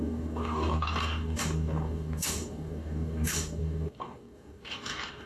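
A person sipping and swallowing iced coffee from a glass, quiet mouth and drinking sounds with a few short sharp clicks. A low steady hum runs underneath and stops abruptly about four seconds in.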